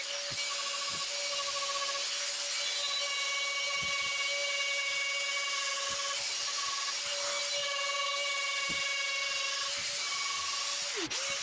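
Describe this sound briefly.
Handheld electric rotary tool running at a steady high whine, its small burr grinding a dimpled texture into a wooden disc. Short scratchy touches come again and again as the bit is pressed into the wood and lifted.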